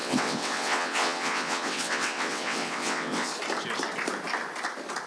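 Small audience applauding, the clapping thinning and dying away near the end.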